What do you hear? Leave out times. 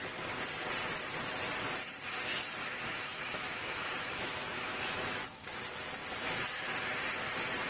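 Fiber laser cutting machine cutting thin sheet metal: a steady, loud hiss from the cutting head's assist gas and the cut.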